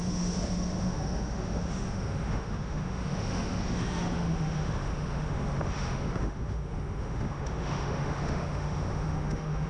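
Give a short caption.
Wind rumbling on a moving camera's microphone over passing road traffic.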